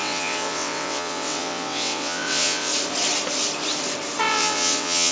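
Rubbing and rustling handling noise from a handheld video camera being carried while walking, with a run of quick scuffs a few seconds in over a faint steady hum. A short, high-pitched call sounds about a second before the end.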